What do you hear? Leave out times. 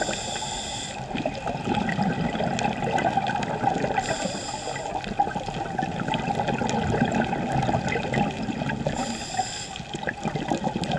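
Scuba diver's regulator breathing, heard through a GoPro's underwater housing.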